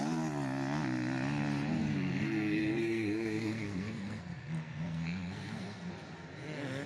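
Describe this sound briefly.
Enduro motorcycle engines at racing speed, revving up and down through the gears in repeated passes.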